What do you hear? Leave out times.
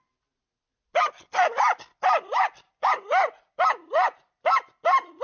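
A dog barking over and over in quick clusters of two or three sharp barks.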